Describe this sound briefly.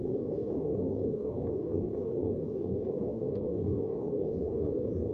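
Heavy rain pouring down, a steady, dull rush of noise without let-up.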